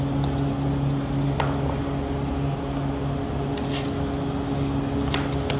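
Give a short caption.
Steady hum from a running appliance, with a thin high whine above it. Over it, a handful of short, sharp clicks at irregular intervals, from a knife slicing garlic cloves held in the hand and the pieces dropping onto a plastic tray.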